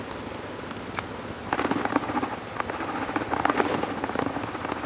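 Water in a plastic bucket sloshing and splashing as it is stirred with a stick, starting a little under two seconds in.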